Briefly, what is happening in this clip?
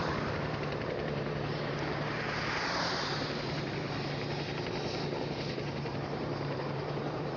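Firefighting helicopter flying low close by, its rotor and engine running steadily.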